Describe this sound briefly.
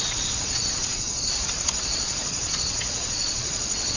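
A steady, high-pitched insect chorus of crickets in woodland.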